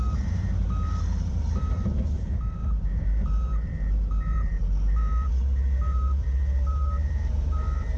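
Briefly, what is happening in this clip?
Caterpillar 950F wheel loader's diesel engine running as the machine works earth, under a steady heavy rumble.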